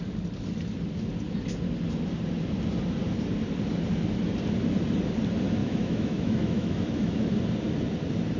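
Airbus A320 jet engines and airframe heard from inside the cabin during the landing roll on the runway: a loud, steady roar that swells toward the middle and eases a little near the end.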